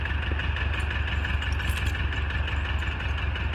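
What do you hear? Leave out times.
Ford 8N tractor's four-cylinder engine running steadily at low speed as the tractor is driven slowly forward onto tire chains laid out on the snow.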